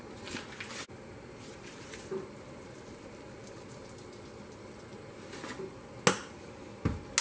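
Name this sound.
cookware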